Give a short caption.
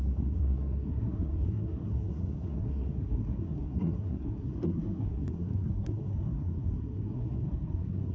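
Steady low rumble of a moving car's tyre and engine noise heard inside the cabin.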